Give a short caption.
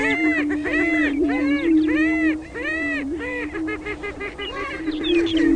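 Greater prairie chickens displaying on a lek.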